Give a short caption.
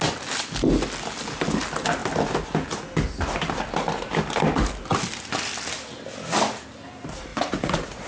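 Plastic shrink wrap being torn and crinkled off a sealed trading-card box and its cellophane-wrapped packs, in irregular rustling bursts with a few sharp knocks as the box and packs are handled.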